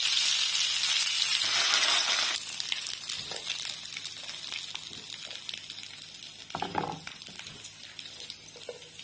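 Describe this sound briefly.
Chestnuts sizzling in butter in a frying pan.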